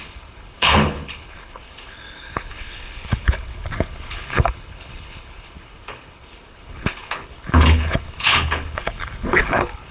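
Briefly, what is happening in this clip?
Handling noise from a small camera being carried and moved about: irregular knocks, clicks and rustles.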